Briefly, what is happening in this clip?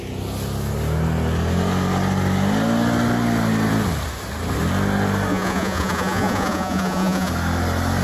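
Can-Am Renegade X mr 1000R ATV's V-twin engine revving hard as it is driven through deep bog water, its pitch rising and falling.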